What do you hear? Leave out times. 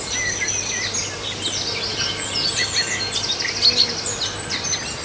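Several wild birds singing, a dense mix of short chirps, whistles and quick trills, over a faint steady low hum.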